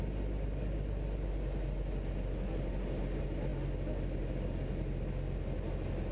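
Steady drone of a Socata TB9 Tampico's four-cylinder Lycoming piston engine and propeller, heard inside the cabin in flight.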